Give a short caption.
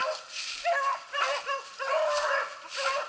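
Several hunting beagles baying together, short arching yelps coming quickly and overlapping. This is the cry of beagles running a rabbit's trail.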